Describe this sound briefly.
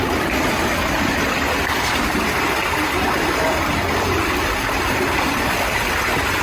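Steady rush and trickle of running water in a backyard swimming pool and spa.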